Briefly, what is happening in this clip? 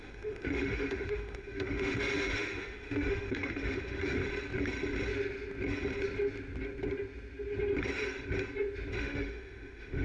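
Steady hum of an electron beam irradiator's machinery and conveyor, with irregular knocks and clicks scattered through it.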